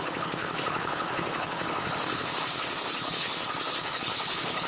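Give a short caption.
Homemade belt-driven bench circular saw with a 24-inch blade running steadily.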